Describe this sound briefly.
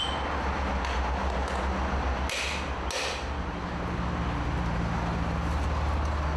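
Broken pieces of a porcelain sink being knocked and handled on a concrete floor: scattered sharp strikes and ringing clinks.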